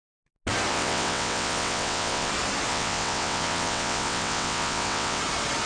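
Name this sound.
timer alarm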